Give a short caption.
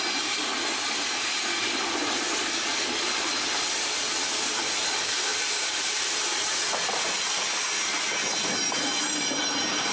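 Heritage passenger train rolling past on a curve.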